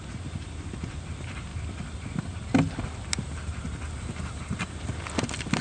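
Hoofbeats of a horse cantering on turf, with a single louder thump about two and a half seconds in; the hoof strikes come through more clearly and quickly near the end.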